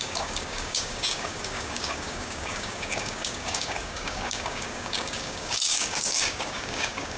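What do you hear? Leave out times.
Close-miked chewing and mouth sounds of someone eating fried rice and siomai by hand, with many small wet clicks and three louder short smacks or bites spread through.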